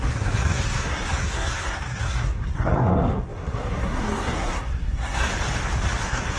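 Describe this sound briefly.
Heavy wind buffeting on the microphone of a camera held out on a selfie stick while skiing fast downhill, over the hiss and scrape of skis carving packed snow.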